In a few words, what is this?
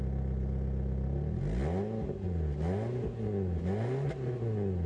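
car exhaust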